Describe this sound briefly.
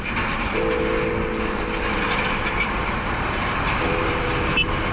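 KTM Duke 390's single-cylinder engine running at road speed under a steady rush of riding noise.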